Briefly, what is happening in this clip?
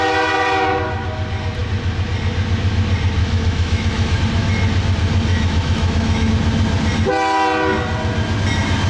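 Canadian Pacific diesel freight locomotives sounding their air horn.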